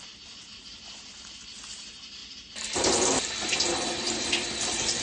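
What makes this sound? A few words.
water tap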